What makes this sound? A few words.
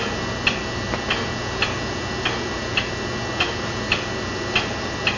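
clock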